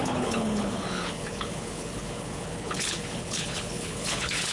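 Thin raw pork-belly slices being peeled apart and laid by hand into a frying pan, with soft wet, squishy slaps. In the second half come a few short, sharp clicks and knocks of handling.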